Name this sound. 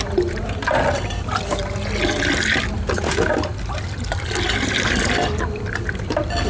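pouring milk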